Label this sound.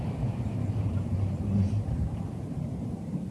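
diesel train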